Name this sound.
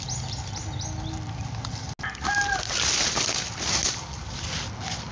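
leaf rustling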